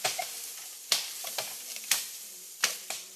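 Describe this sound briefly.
Blade strikes chopping bamboo, sharp irregular knocks that come in quick runs.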